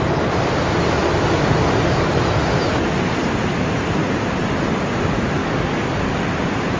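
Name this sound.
ocean waves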